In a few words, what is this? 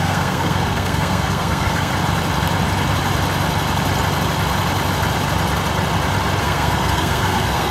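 tractor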